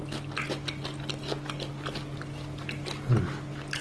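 Close chewing and biting of deep-fried adult cicadas with hard shells: a run of short crisp cracks and clicks over a steady low hum. There is a brief hummed 'mm' about three seconds in.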